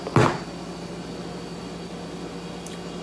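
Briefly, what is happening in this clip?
A single sharp knock as a clear cup of layered acrylic paint is flipped and set down upside down on the canvas for a flip-cup pour. A few faint small taps follow over low room tone.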